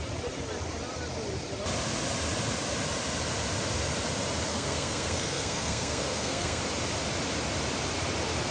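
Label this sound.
waterfall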